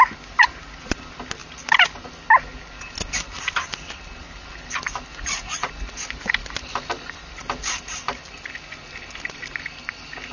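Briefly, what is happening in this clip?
Close-miked eating sounds.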